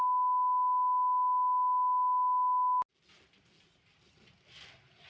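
Steady test-card beep, a single unwavering tone, cutting off suddenly a little over two and a half seconds in. Faint scuffing and rustling noises follow.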